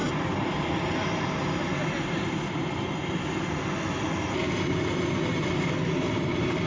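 Steady low rumbling noise at a roadside frying stall where kachoris cook in a large wok of hot oil, with no single event standing out.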